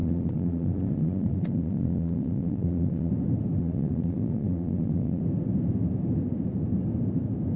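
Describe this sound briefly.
Steady cabin noise inside an Airbus A320 climbing out after take-off: the engines and rushing airflow make a deep, even rumble that does not change.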